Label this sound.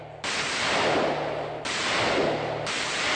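rifle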